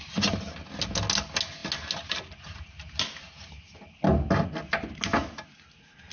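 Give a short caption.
Handling noise of wiring work: black plastic split corrugated conduit and cable rubbing, scraping and clicking against the aluminium tray as the reverse-camera cable is fed through.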